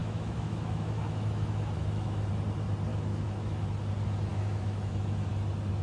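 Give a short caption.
Cessna 172's four-cylinder piston engine and propeller droning steadily at reduced approach power, heard inside the cabin under a constant rush of air.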